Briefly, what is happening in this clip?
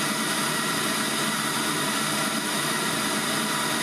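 Machete MM-65 6.5-inch midrange speaker playing a steady hiss-like test noise at a constant level, measuring about 71 dB on a sound-level meter.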